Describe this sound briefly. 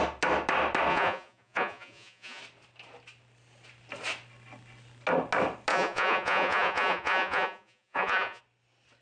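A mallet tapping wooden domino tenons into mortises in the edges of pine boards.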